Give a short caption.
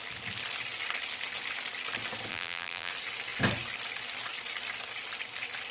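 Flour-breaded chicken pieces shallow-frying in oil in a pan: a steady sizzle that slowly grows quieter.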